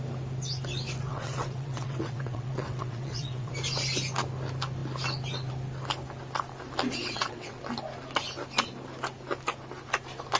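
Fingers mixing rice with curry on a steel plate: faint, wet sticky clicks and squelches, coming more often in the second half, over a steady low hum.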